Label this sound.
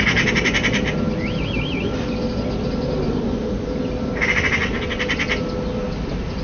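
magpie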